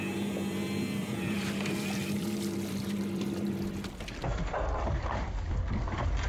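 Electric crab-pot puller's motor humming steadily as it hauls in the pot line, stopping about four seconds in. Then a few clunks and rattles as the wire crab pot is swung aboard against the rail.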